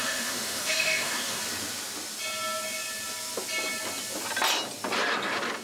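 Steam locomotive No. 300's bell ringing about once every second and a half over a steady hiss of steam, with a louder rush of hissing steam near the end.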